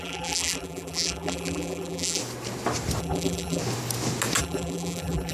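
Rustling of fabric and handling, with scattered light clicks and two sharp clicks about four seconds in. A low steady hum runs underneath from about one and a half seconds in.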